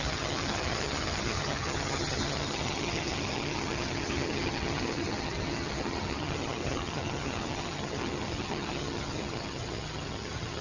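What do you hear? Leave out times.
Mountain stream rushing over boulders in small cascades: a steady, unbroken rush of water.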